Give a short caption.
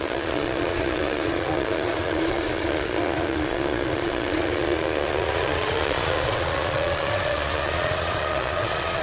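Boeing 787-9 turbofan engines running over a continuous low rumble.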